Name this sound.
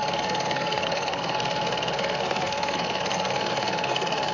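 machine sound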